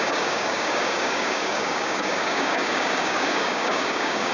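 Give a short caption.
Kozjak waterfall plunging into its pool: a steady, loud rushing of falling water that does not let up.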